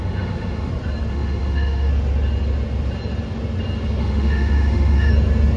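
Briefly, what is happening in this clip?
MBTA commuter rail diesel locomotive passing close while hauling a train of bilevel coaches.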